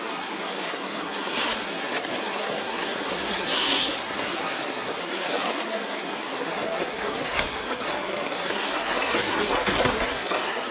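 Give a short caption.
Steady rush of a river flowing over a riffle.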